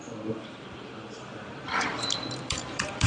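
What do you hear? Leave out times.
Scattered taps and clicks from a computer keyboard and mouse while a browser address is typed and reloaded.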